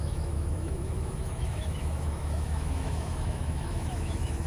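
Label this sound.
engine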